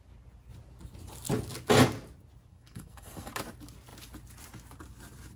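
A large cardboard sign being handled and brought into place: two louder swishes about one and a half to two seconds in, then smaller scattered rustles and taps.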